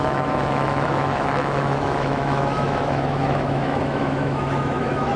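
A steady low machine drone over the noise of a large crowd, with scattered voices.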